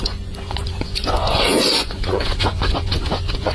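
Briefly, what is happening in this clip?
Close-miked eating of soft, slippery wide noodles in chili sauce: wet chewing and mouth clicks throughout.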